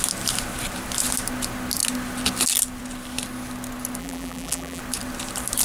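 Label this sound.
paper label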